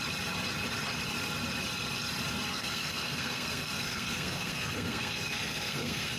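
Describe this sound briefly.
J94 0-6-0 saddle-tank steam locomotive 68030 moving slowly: a steady hiss of steam and running noise at an even level.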